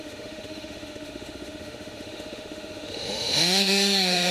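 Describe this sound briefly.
Dirt-bike engine revving up and down in short bursts.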